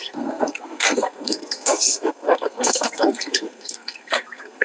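Hands washing a raw half duck in water, with irregular wet squelches, splashes and drips.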